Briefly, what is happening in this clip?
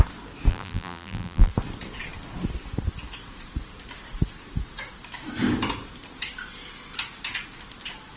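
Paperclips being worked in a desk drawer lock: scattered small metallic clicks and scrapes at irregular intervals as the lock is picked.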